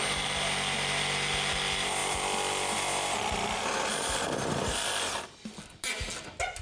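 Power tool cutting through a rusted radiator-support-to-frame mounting bolt, with a steady high whine over the grinding noise of the cut. It stops about five seconds in, followed by a few short knocks.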